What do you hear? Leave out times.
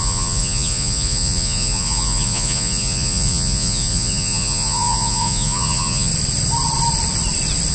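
Steady high-pitched drone of insects.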